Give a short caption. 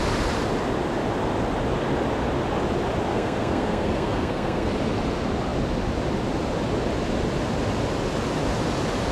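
Steady rushing of a rocky mountain stream.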